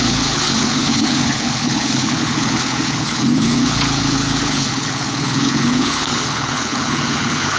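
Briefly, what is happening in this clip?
Suzuki SJ413's 1.3-litre four-cylinder engine running at low revs as the 4x4 crawls down a steep rock descent, its note rising and falling with the throttle.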